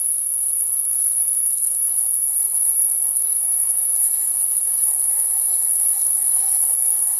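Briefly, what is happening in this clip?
Metal lathe cutting a groove into a spinning metal ball with a grooving tool: a steady, loud, high-pitched whine of the cut over the machine's hum.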